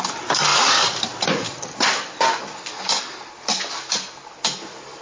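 Footsteps walking along a hallway, sharp steps about two a second, with the front door being opened near the start.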